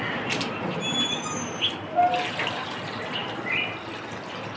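Water sloshing and splashing as a mug is dipped into a plastic tub of water and scooped out, with a few knocks against the tub. Small birds chirp briefly now and then.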